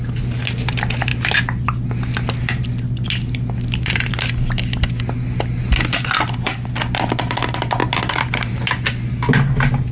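Long press-on nails tapping and clicking on a plastic phone case close to the microphone: scattered taps at first, then a fast run of taps near the end. A steady low hum lies underneath.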